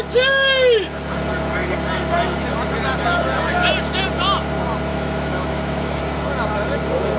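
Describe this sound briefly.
Scattered shouts and calls from lacrosse players and coaches on the field.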